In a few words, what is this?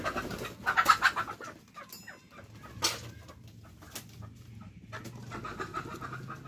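chicken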